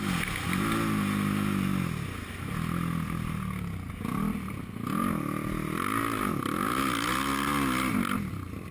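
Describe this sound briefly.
Yamaha sport quad's engine under hard riding, revving up and dropping back again and again as the throttle is worked and gears change. It eases off briefly a few times.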